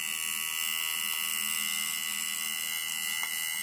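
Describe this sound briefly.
Electric welding arc buzzing and hissing steadily on an aluminium VW AP cylinder head, sealing the last corroded gallery with weld.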